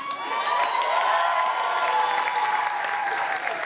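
A small group cheering and clapping, with a long held shout that slowly falls in pitch.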